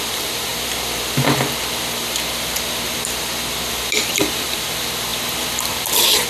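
Metal spoon clinking and stirring in a ceramic bowl of rice in water: a few short clicks and knocks, a brief scrape about five and a half seconds in, over a steady low hum.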